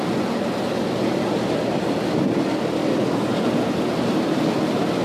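Canal boat underway, its motor running steadily, with water along the hull and wind on the microphone.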